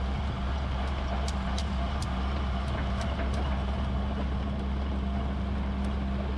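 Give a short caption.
Hyundai Robex 450LC-7 excavator's diesel engine running steadily with a hydraulic whine as the machine swings and travels.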